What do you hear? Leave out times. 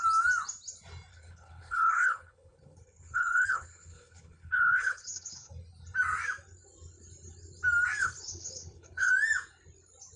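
Birds calling.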